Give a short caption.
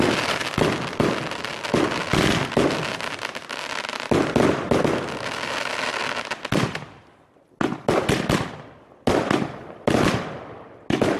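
Fireworks going off all around: a dense, continuous barrage of bangs and crackling from rockets bursting overhead.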